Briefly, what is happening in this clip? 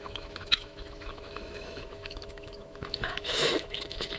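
Close-up eating sounds of a person eating saucy bullfrog meat: wet chewing, biting, sucking and lip smacks, with sharp mouth clicks and a few louder sucking slurps. A steady faint hum sits under it.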